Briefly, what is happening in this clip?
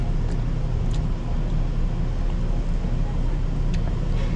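Steady low wind rumble buffeting the microphone, with a few light clicks of an eating utensil against a food container.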